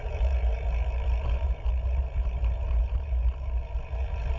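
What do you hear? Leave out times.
Steady deep rumble and rushing of wind buffeting and road noise on a camera mounted on a moving bicycle, its tyres rolling over pavement.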